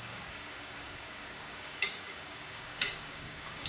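Hard metal objects clinking together: two sharp, ringing strikes about a second apart, then a fainter tap near the end, over a low steady hum.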